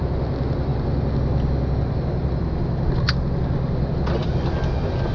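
MAN heavy truck's diesel engine and road noise heard from inside the cab while cruising, a steady low drone. A single sharp click sounds about three seconds in, with a couple of faint ticks a second later.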